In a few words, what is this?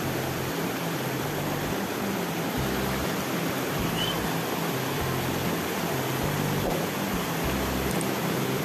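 river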